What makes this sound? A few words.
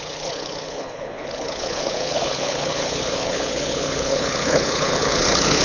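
snowmobile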